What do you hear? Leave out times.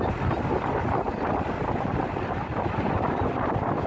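Steady rumble and road noise of a moving vehicle.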